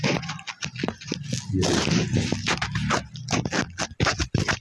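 Paper kites being handled and shuffled, the thin kite paper crinkling and crackling in a string of sharp, irregular clicks, with a denser rustle about two seconds in.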